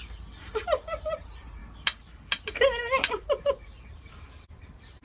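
Short pitched animal calls in two bursts, about half a second in and again about two and a half seconds in, with a few sharp clinks of metal cutlery on an enamel plate between them.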